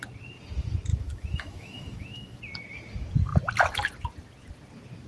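A bird calling over and over with short, arching whistled notes, faint against low outdoor rumble. A little under four seconds in, a brief small splash as something breaks the water surface.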